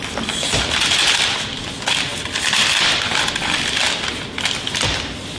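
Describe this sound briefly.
Sheets of paper rustling and crinkling in several hands, faint and irregular.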